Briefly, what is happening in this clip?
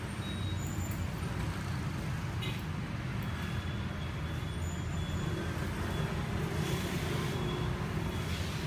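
Steady low rumble of street traffic, with faint voices in the background.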